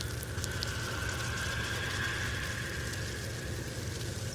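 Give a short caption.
Steady low mechanical rumble with a faint high hum above it, like an engine running.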